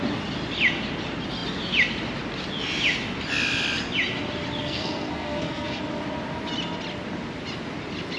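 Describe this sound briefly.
Steady city street noise.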